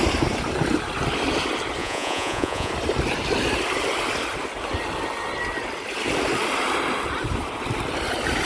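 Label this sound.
sea waves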